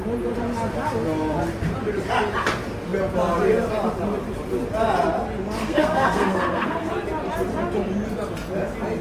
place du marché couvert
Snack Bar Animé Conversations-Vaisselle-Chaises_St Denis 10H